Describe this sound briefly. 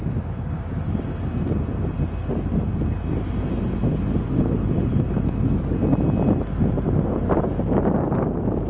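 Norfolk Southern diesel locomotives running as they slowly move a train of covered hoppers, with a steady low engine rumble. Wind buffets the microphone throughout.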